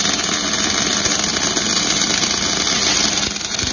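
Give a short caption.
Welding arc of an automatic oil-port welding machine, sizzling steadily as it throws sparks and spatter.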